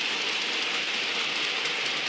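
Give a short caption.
OO gauge model train running on the layout's track, a steady rumble of wheels and motor that grows louder through most of the stretch.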